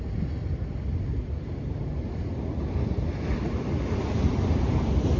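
Ocean surf washing in over shoreline rocks, growing louder as a wave breaks against the rocks near the end, with a low wind rumble on the microphone.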